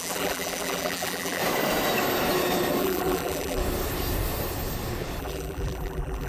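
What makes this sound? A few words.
passenger train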